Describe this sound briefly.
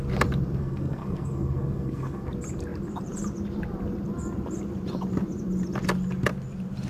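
A steady low hum with scattered sharp clicks and taps as a spinning rod and reel are handled.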